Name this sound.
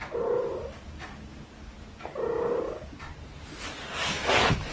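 cat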